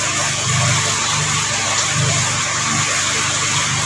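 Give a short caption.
Steady background hum and hiss of room tone.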